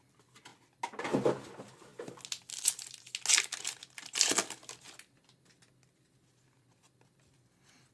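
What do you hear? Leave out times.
Foil wrapper of an Upper Deck Artifacts hockey card pack being torn open and crinkled in repeated bursts.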